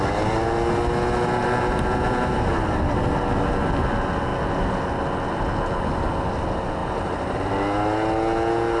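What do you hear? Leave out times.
Following motorcycle's engine, its pitch climbing and falling with the throttle.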